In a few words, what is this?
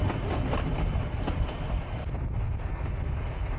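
train horn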